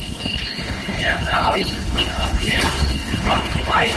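Horse cantering on an arena's sand footing, its hoofbeats thudding dully in a steady rhythm, with a steady high whine behind.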